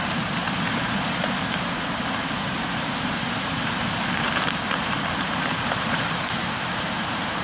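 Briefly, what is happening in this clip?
Firewood burning in a small folding campfire grill: a steady rush with a few sharp crackles. A steady, high insect trill runs underneath.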